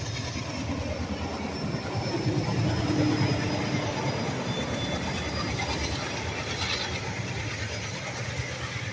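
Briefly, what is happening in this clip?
Diesel freight locomotive's horn sounding for a grade crossing.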